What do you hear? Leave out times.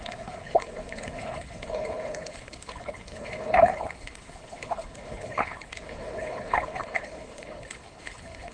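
Muffled underwater water sounds around a camera held by a snorkeler.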